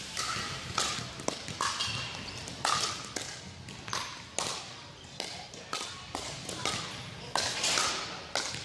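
Pickleball rally: sharp pops of paddles striking a hollow plastic pickleball, mixed with the ball bouncing on a hardwood gym floor, coming irregularly about one to two times a second.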